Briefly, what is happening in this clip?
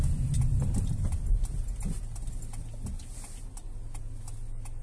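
Hyundai i30's 1.4-litre four-cylinder petrol engine and road noise heard from inside the cabin while driving.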